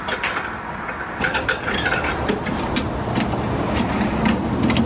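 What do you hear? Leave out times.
Small steel leghold trap being reassembled by hand: repeated sharp metallic clicks and clinks of its springs, jaws and chain being worked, partly in a bench vise.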